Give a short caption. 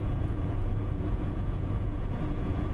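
Steady cockpit drone of an Airbus A400M Atlas in flight: its four turboprop engines and propellers make a constant low hum, with a few steady tones and airflow noise over it.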